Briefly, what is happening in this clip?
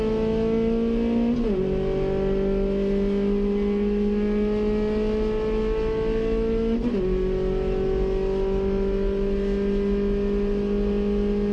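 Rover 100 (Metro) race car engine heard from inside the cockpit under hard acceleration.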